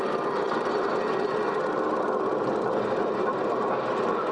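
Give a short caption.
Film projector running: a steady, rapid mechanical clatter with a constant hum, even in level throughout.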